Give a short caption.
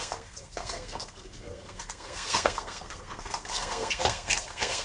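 Eight-week-old miniature schnauzer puppies playing: small puppy vocal noises mixed with many short clicks and scuffles of paws on the hard floor.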